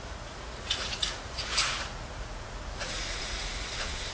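Hand tools working on metal parts of an electric motor being stripped down: short scrapes and clicks about a second and two seconds in, then a steady rasping from about three seconds in.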